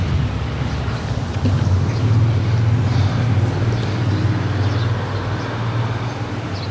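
Low, steady drone of a motor vehicle's engine running nearby. It swells about one and a half seconds in and slowly eases off.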